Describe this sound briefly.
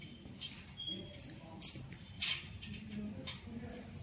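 Small metal parts being handled and fitted to a steel machine frame: scattered sharp clicks and clinks.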